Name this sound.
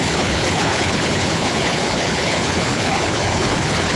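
river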